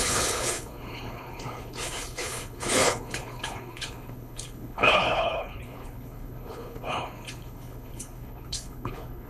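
A person slurping instant ramen noodles: one long noisy slurp at the start and another near the end, with wet chewing clicks and a short breathy sound about halfway between.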